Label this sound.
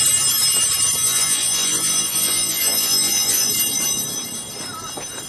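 church bell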